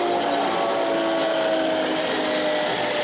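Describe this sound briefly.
1/16-scale RC tank running, its electric drive motors and gearbox whining over a steady rushing noise. The whine slowly drops in pitch as the tank eases off.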